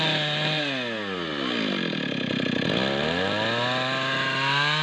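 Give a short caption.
Stihl two-stroke chainsaw ripping a log lengthwise into planks.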